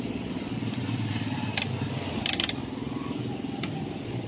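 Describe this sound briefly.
A motor vehicle engine running steadily, with a few sharp clicks over it.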